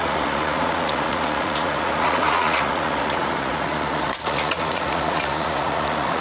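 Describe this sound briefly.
Hitachi tracked excavator's diesel engine running steadily while the boom and bucket are worked.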